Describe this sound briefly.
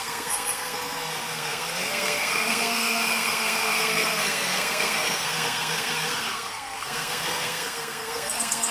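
Power drill boring the rear holes for Blum Tandem undermount slides through a shop-made jig into the back of a plywood drawer box. It runs in two long stretches with a pause between, the motor whine dipping in pitch now and then as the bit cuts.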